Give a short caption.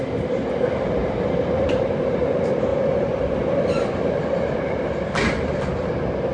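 Tokyo Metro Hanzomon Line subway train running through a tunnel, heard from inside the passenger car.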